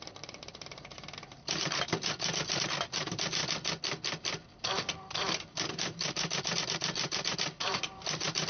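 Typewriter typing quickly, its typebars striking the paper in rapid clicks about eight to ten a second. The typing starts a little under two seconds in and breaks off briefly twice.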